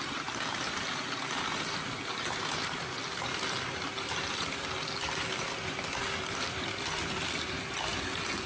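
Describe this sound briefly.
LEGO Great Ball Contraption stepper modules running: many small plastic balls clicking and clattering against plastic bricks as they are stepped up and drop down the stairs, over a steady hum from the motor-driven mechanisms.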